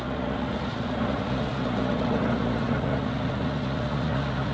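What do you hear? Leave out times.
Off-road competition truck's diesel engine revving hard, its pitch rising and falling again and again.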